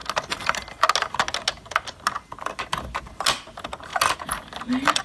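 Plastic Lego bricks clicking and rattling as pieces are handled and pressed into place on a model airplane: a quick, irregular run of small clicks, with a couple of sharper snaps a little past halfway.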